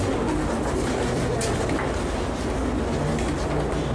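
Marker pen writing on a whiteboard in a quiet room: a few short strokes in the first two seconds, over faint low, steady tones.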